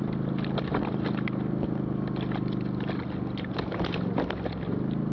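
Off-road vehicle's engine running at a steady pace while driving a rough, rocky dirt trail, with frequent short knocks and rattles from the bumpy ground.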